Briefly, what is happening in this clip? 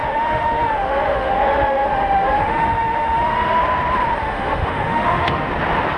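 Stealth Bomber electric bike speeding downhill, with heavy wind rush on the helmet camera's microphone. Over it runs a high whine from the bike that wavers up and down in pitch with speed.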